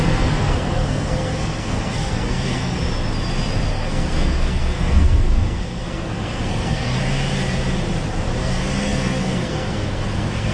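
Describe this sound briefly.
City bus driving, with steady engine and tyre noise.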